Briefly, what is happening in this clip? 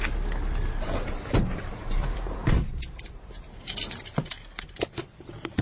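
Car keys jangling amid a run of sharp clicks and knocks as a car is unlocked and opened.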